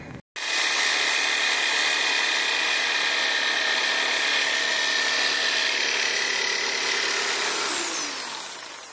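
Electric jigsaw cutting a thin aluminium sheet. It starts about half a second in, runs steadily with a high whine, then winds down near the end with the whine falling in pitch.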